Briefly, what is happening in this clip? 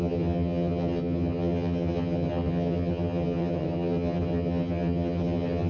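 Adventure motorcycle cruising at a steady speed: a steady, muffled rumble of engine and wind noise with no revving or gear changes.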